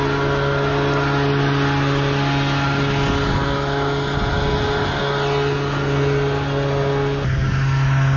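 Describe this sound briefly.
A 4WD's engine running steadily at one held speed: an even, unchanging drone.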